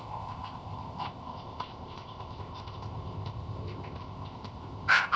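Dog giving three short, loud barks in quick succession near the end, over a steady low hum.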